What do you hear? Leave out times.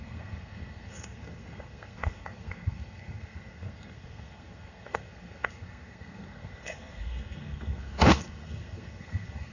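Car interior road noise: a low steady rumble from the moving car.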